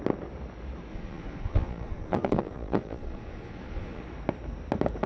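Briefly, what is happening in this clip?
Japanese star mine firework barrage.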